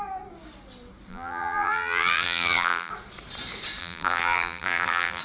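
Cats caterwauling in a fight: a drawn-out yowl sliding down in pitch, then a rising yowl that breaks into a loud screech about two seconds in, followed by three or four short harsh cries.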